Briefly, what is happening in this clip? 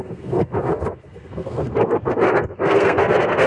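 Wind buffeting the camera microphone.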